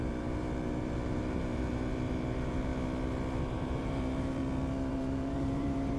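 Yamaha WR155R's single-cylinder four-stroke engine breathing through a Radamel F4 aftermarket stainless exhaust, heard from the rider's seat while riding at a steady part throttle, its pitch creeping slowly upward.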